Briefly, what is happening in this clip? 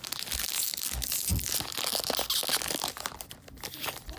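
Foil Kaldheim booster pack wrapper torn open and crinkled by hand.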